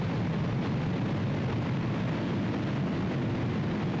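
Rocket engine firing on a horizontal test stand: a steady, continuous noisy roar of exhaust, heaviest in the low range, with no sudden bang.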